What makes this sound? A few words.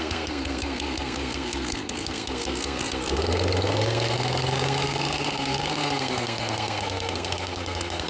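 chainsaw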